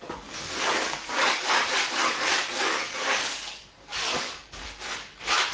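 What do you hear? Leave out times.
Coarse 40-grit sandpaper rubbed by hand over the cured flocoat top coat of a pond wall in quick scratchy back-and-forth strokes, pausing briefly a few times. The scuffing keys the surface for a fresh coat.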